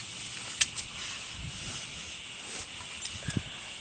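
A stick being worked under a porch to drag out a dead animal: a few sharp clicks and knocks, then a couple of low thumps, over a steady high-pitched background hum.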